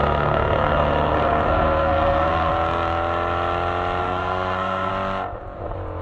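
2017 Shelby GT350's flat-plane-crank 5.2-litre V8 heard through its exhaust, holding a steady mid-range note. About five and a half seconds in, the sound suddenly thins and the engine note starts to sink slowly.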